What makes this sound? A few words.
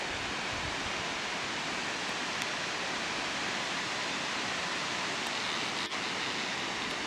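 waterfall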